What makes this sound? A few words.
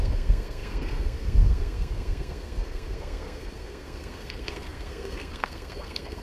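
wind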